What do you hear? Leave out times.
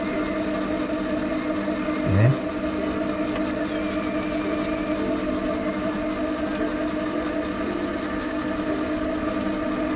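Small metal lathe running steadily with its chuck spinning while a small hand-held chisel cuts a thin bronze-filled PTFE ring from the workpiece.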